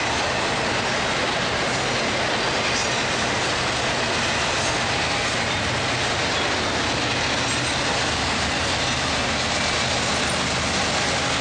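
A double-stack intermodal freight train rolling past close by: a steady, loud rush and clatter of steel wheels on rail. Underneath, a low diesel locomotive drone from the oncoming four-unit lash-up on the other track grows stronger in the second half.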